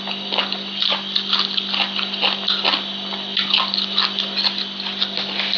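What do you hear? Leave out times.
Close-up sounds of a person eating papaya salad and raw greens by hand, with many short, irregular wet crunches and mouth clicks while chewing. A steady low hum runs underneath.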